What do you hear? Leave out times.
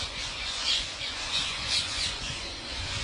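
A large feeding flock of rose-ringed parakeets squawking, a dense unbroken chorus of high-pitched calls.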